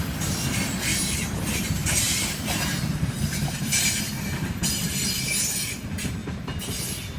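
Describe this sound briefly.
Freight cars of a passing train rolling by: a steady low rumble of wheels on rail, with repeated bursts of high hissing wheel noise.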